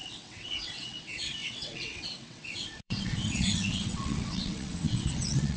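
Small birds chirping and twittering throughout. About halfway through, a louder low rustling rumble comes in and lasts to the end.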